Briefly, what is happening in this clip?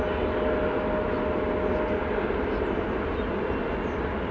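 Twin rear-mounted turbofans of a Mitsubishi CRJ-900 regional jet running: a steady rushing noise with a faint whine that drifts slowly lower in pitch.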